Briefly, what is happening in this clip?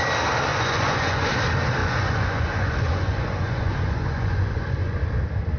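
Boeing 767-300ER's twin jet engines at takeoff power during the takeoff roll: a loud, steady roar with a high fan whine.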